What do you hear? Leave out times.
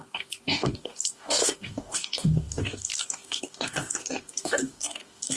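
Close-miked wet chewing and lip smacking of a person eating soft, gelatinous braised pig's trotters, a dense, irregular run of sticky clicks and smacks. A faint steady hum runs underneath.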